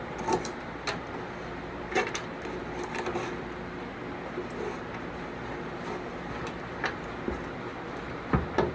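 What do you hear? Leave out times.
Brush scraping leftover wood chips and grease out of the wood chip cup in the bottom of an electric smoker's non-stick pot: short scrapes and taps at irregular intervals.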